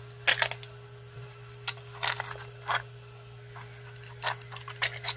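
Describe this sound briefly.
Small carbide lathe inserts clinking against one another and against their metal tin, and steel tool bits being picked up and set down. The clinks come in scattered bursts of sharp metallic clicks over a steady low hum.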